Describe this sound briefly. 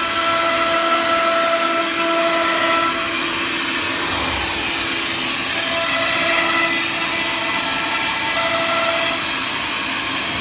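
ATC CNC router with a 9 kW spindle running.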